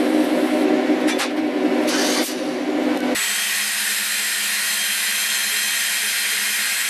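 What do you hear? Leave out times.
TIG welding metal engine-mount brackets: a steady buzzing hum.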